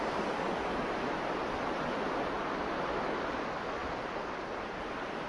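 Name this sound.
noise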